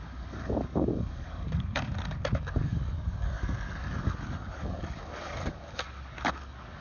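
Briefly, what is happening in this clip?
Skateboard wheels rolling over concrete.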